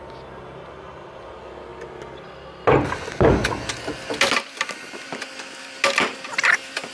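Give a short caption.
Diesel excavator running steadily while its bucket strikes a concrete silo, giving repeated bangs and cracks of breaking concrete, in clusters.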